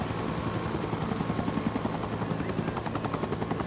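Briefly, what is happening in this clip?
Helicopter flying low, its rotor blades beating fast and steadily over the engine's drone.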